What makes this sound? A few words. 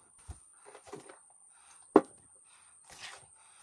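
whisk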